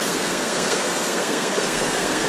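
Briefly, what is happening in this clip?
Creek water rushing steadily over rocks through a shallow riffle.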